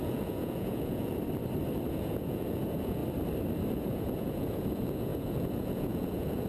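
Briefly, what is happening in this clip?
Touring motorcycle cruising at a steady road speed, heard from on the bike: a loud, even rush of wind on the microphone mixed with engine and road noise, unchanging throughout.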